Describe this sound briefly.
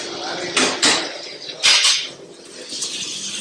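Stainless-steel cookware clattering: a steel lid lifted off a steel pot, with several sharp metal clinks.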